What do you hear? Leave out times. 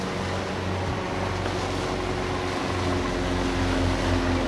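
Inboard diesel engines of a sportfishing convertible running steadily as the boat passes through the inlet, with the wash of its wake and the waves.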